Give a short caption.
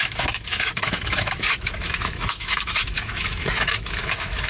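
Take-out food packaging being handled: paper bag and wrappers crinkling and rustling in quick irregular crackles, with small knocks of containers being set down.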